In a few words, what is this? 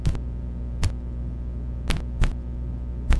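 pliers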